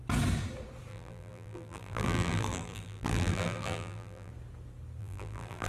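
Kicks landing on a heavy punching bag: four sharp thuds one to two seconds apart, each echoing briefly in the room, with a second hit close behind the last one.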